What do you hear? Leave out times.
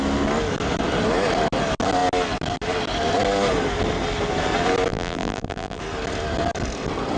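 Yamaha YZ250 two-stroke dirt bike engine revving up and down as the rider works the throttle on a trail.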